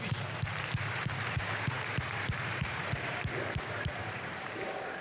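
A large congregation applauding over a steady beat of loud thumps, about three a second, which stops about four seconds in; the applause then fades away.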